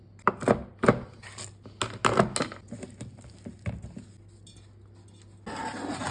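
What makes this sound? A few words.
spatula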